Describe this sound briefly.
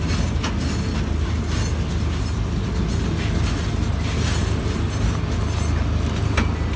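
Loaded grain hopper wagons of a freight train rolling past, with wheel clacks and knocks over the rails and a steady low drone.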